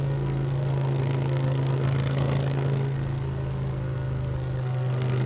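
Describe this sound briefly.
Yamaha BT1100 Bulldog's air-cooled V-twin engine pulling the bike along at road speed.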